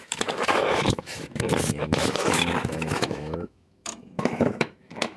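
Handling noise from a phone being set upright on a workbench: rubbing and scraping against the phone, with a man's voice mumbling indistinctly under it, then a short lull and a few sharp knocks near the end.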